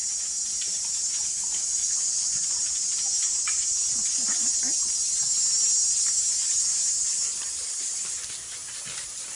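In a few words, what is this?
insects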